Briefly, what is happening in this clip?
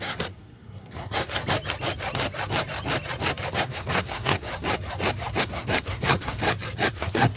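A hand saw cutting through a thick green bamboo culm in quick back-and-forth strokes, in three long bouts with short pauses between them.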